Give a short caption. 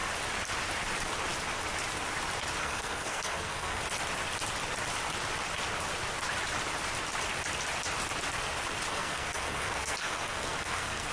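Heavy rain falling: a steady hiss of rain with scattered sharp drop splats.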